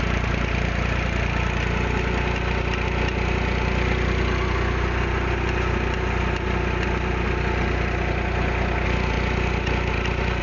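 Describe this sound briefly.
Massey Ferguson tractor's diesel engine running steadily at about 1300 rpm, driving a wheat thresher through the PTO shaft. The engine drone holds even throughout.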